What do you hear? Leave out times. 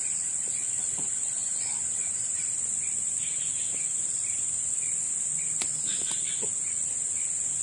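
Steady, high-pitched chorus of insects chirring without a break, with a few faint ticks.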